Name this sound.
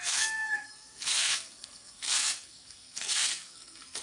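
rooster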